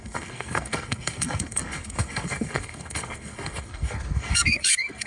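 Quick irregular footfalls of a German shorthaired pointer's paws crunching on dry dirt and gravel as she runs up close. About four seconds in, two short high squeaky sounds, the loudest moments here.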